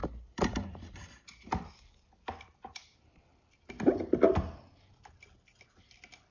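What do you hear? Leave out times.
Clicks, knocks and scrapes of handling as the glass carafe of a SMEG drip coffee machine is gripped and lifted off its warming plate. The noises come in irregular clusters.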